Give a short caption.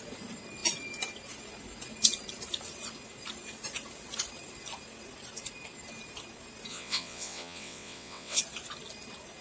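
Chopsticks and a soup spoon clicking and tapping against a ceramic bowl of noodle soup as the noodles are stirred and lifted.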